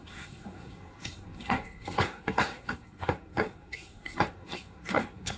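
Granola mixture of oats with almond butter being stirred in a glass mixing bowl: a utensil knocks and scrapes against the bowl in irregular strokes, about two or three a second, starting about a second in.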